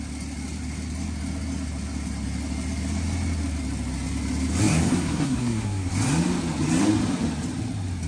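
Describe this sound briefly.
Twin-turbo Dodge Viper V10 idling steadily on its first run, its throttle blipped by hand at the throttle body.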